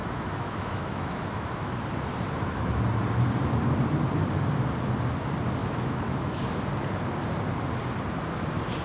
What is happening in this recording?
Soundscapes > Other
Riding the local light rail train from downtown to the nearest stop to my home late in the evening. A fairly empty train with mostly just the train and some various announcements.
ambience, city, field-recording, light-rail, rail, station, train, urban